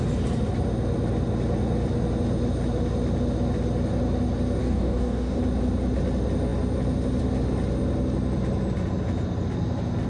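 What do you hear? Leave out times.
Nova Bus LFS city bus running.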